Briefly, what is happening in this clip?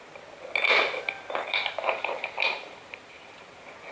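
Small metal PCP air-gun fittings (a gauge adapter and a steel quick-disconnect) being handled and set down on a concrete floor: a few sharp clicks and knocks.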